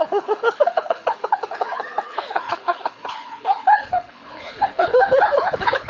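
A toddler giggling in quick, high-pitched cackling bursts, several a second, with a short pause a little past the middle before it picks up louder again.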